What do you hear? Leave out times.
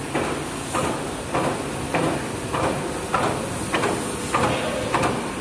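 High-speed alcohol swab and wet wipe packing machine running.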